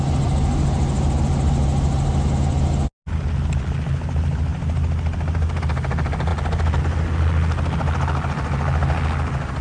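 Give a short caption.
Robinson R44 helicopter's engine and rotor running steadily, heard from inside the cabin in flight.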